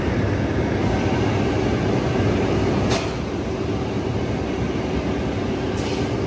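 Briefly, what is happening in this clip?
Steady steel rolling mill machinery noise with a low hum, broken by a few sharp metallic clanks of steel rebar being handled.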